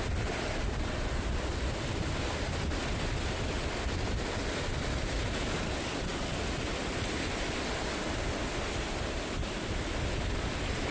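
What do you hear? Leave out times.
Lake waves washing in against shoreline boulders, a steady surf sound, with wind noise on the microphone.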